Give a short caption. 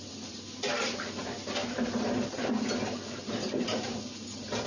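Dishes and utensils clinking and knocking at a kitchen counter at irregular intervals while eggs are being prepared.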